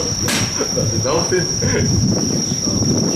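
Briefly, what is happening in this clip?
A steady, high-pitched chorus of crickets chirring without a break.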